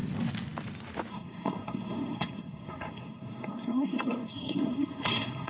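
A long-handled hoe striking the soil several times at uneven intervals, the loudest strike about a second before the end. Faint voices in the background.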